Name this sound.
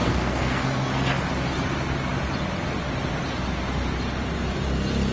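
vehicle engine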